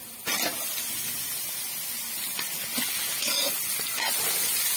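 Shredded cabbage and carrot hitting hot oil in a kadai: a sudden loud sizzle about half a second in, then steady frying hiss as a steel spoon stirs and scrapes the pan, with a few sharp scrapes.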